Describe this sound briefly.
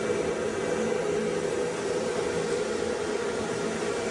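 Ruwac FRV200 air-powered explosion-proof industrial vacuum running, a steady rushing hiss of compressed air and suction through its hose as it picks up coal dust.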